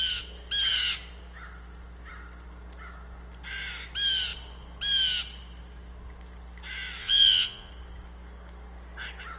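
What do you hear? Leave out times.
Blue jays giving harsh, rasping jay calls, mostly in pairs.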